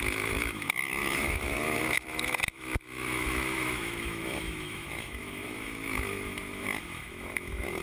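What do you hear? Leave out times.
Honda TRX450R quad's single-cylinder four-stroke engine at race pace, revving up and falling away again and again through the gears and corners, with heavy wind rush on the camera microphone.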